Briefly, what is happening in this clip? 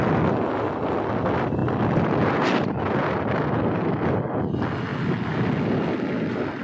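Loud rushing wind noise on the microphone of a camera being carried along a street, with a few short sharp cracks scattered through it.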